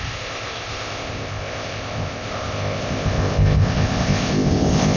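A vehicle driving through a flooded ford, its engine running under the rush and splash of water. The sound grows louder over the last few seconds.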